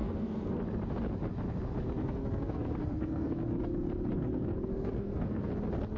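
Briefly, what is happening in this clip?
Porsche 718 Boxster GTS at speed on a race track: heavy wind and road noise throughout.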